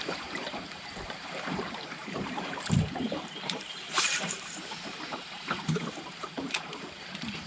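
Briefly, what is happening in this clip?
Wind and water lapping against a fishing boat's hull, with a few soft thumps and sharp clicks.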